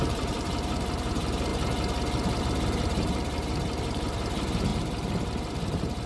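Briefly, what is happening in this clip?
A vehicle engine running steadily at a low, even idle.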